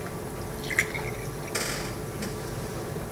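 Water poured from a bottle into a drinking glass, faint: a knock at the start, a light clink of glass about a second in, and a short splash of liquid soon after.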